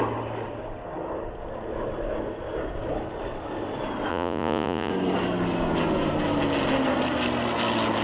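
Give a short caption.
A North American P-51D Mustang's Packard Merlin V-12 and an F-35A Lightning II's jet engine flying past together in close formation.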